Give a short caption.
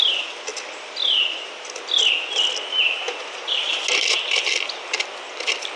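Blue jay calling.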